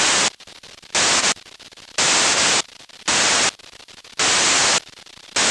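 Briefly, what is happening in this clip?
Videotape playback static from a stretch of tape with no recorded signal.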